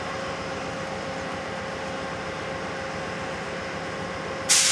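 Steady hum of a standing passenger train's machinery. Near the end comes a sudden, loud, short hiss of air venting from the train's air system.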